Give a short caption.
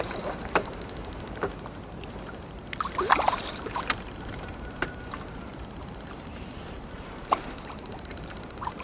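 A hooked fish splashing at the surface beside a small wooden boat, with occasional knocks from handling in the boat.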